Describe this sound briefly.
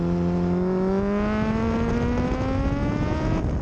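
Kawasaki ZXR race motorcycle's inline-four engine recorded onboard, revs climbing steadily under hard acceleration.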